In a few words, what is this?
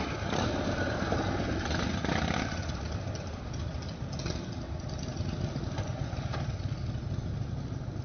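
motorcycle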